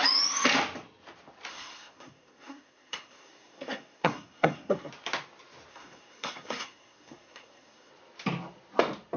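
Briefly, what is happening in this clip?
Kitchen things being handled on wooden shelves: a series of knocks and light clicks.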